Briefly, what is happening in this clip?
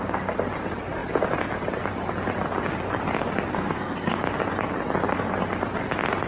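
Horses' hoofbeats on a trail: a run of irregular knocks and clatters, over the hiss and hum of an old film soundtrack.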